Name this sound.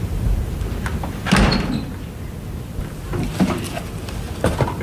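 door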